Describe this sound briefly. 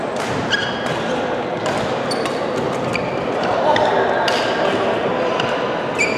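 Badminton rally in a large echoing hall: repeated sharp racket hits on the shuttlecock and brief high squeaks of court shoes, over a steady background of voices.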